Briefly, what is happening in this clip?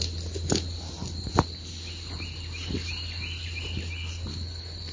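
Footsteps walking over loose, freshly dug garden soil, a few separate soft steps, over a steady low hum.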